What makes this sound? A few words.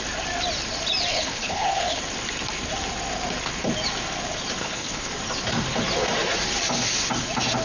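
elephant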